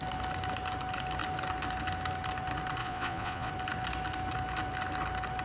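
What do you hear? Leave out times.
A 2.5 mm hex driver turning out small Allen screws from a plastic Panduit PAT4.0 tool head housing.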